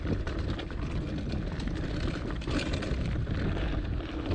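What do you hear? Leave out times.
Hardtail mountain bike rattling down a rough dirt trail at speed: continuous tyre rumble and clattering from the bike, mixed with wind buffeting the microphone.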